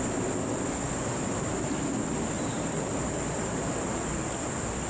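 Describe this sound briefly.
A steady chorus of insects trilling at one high pitch without a break, cricket-like.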